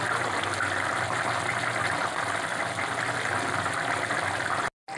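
Curry boiling hard in a steel kadai, the thin tamarind gravy bubbling and popping steadily over a low hum. About five seconds in, the sound cuts out for a moment and comes back quieter.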